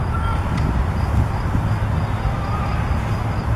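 An insect chirping steadily in short high pulses, about four a second, over a low outdoor rumble, with faint distant voices.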